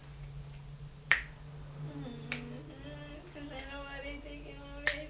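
Three sharp finger snaps, about a second and a quarter, then two and a half seconds apart, over a man humming a tune.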